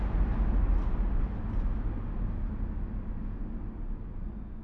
Centre, Ottignies-Louvain-la-Neuve, Belgique - 8h01 train
On the 8h01 train, a very massive arrival of students, climbing stairs. They are called daylight students, counter to the students living in "kots", who are called night-students, as they are living here in LLN (the short name of Louvain-La-Neuve). There's no segregation between us, really not, but they dont have the same life.